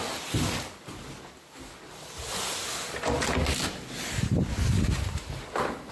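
An internal door being opened, its handle and latch clicking sharply about halfway through, amid soft thumping footsteps on carpet.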